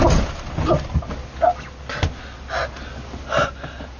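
A thump, then a girl's short gasps and breaths, about five of them spread over a few seconds.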